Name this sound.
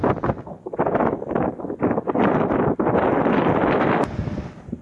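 wind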